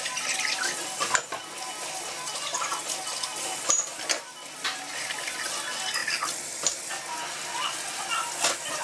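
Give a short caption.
Kitchen faucet running in a steady stream into a stainless steel sink while dishes and cutlery are washed by hand, with frequent clinks and knocks of plates and utensils.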